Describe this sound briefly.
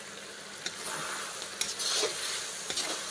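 A metal spatula stirring and scraping chicken pieces around a kadai as they sizzle and fry in oil and masala.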